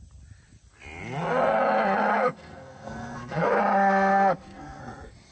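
A white-faced cow mooing twice: two long, loud calls about a second apart, each held at a steady pitch.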